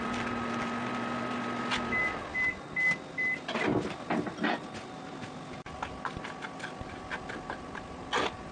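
Microwave oven running with a steady hum that stops about one and a half seconds in, followed by a string of about five short beeps marking the end of heating. A few clicks and knocks follow.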